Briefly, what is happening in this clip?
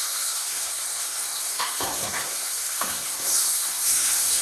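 Diced tomatoes sizzling in hot oil with onions in a metal pot, a steady hiss.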